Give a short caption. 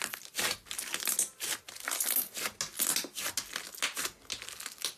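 Hands squeezing, stretching and folding soft slime, giving a dense run of sharp, sticky clicks and crackles.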